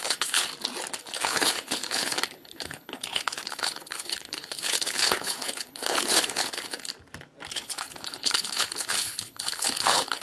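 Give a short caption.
Foil wrappers of Topps Chrome baseball card packs crinkling and tearing as they are ripped open and handled, an irregular crackle that swells and fades again and again.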